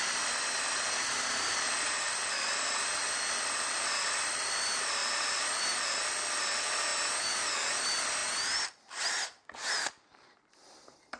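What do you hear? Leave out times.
Cordless drill boring with a 30 mm Forstner bit into a timber block.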